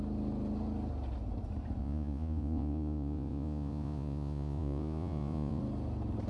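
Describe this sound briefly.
Quad ATV engines running on a dirt trail, the pitch rising and falling as the throttle opens and closes.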